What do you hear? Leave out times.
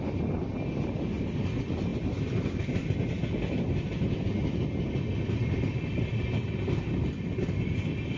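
Long rake of LHB passenger coaches passing close by at speed: a steady rumble of wheels on rail with a clickety-clack as the wheels cross rail joints, and a high whine over it.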